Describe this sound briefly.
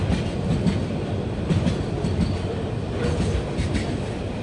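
Container freight train passing close by: a heavy steady rumble with the wagons' wheels clattering over the rail joints.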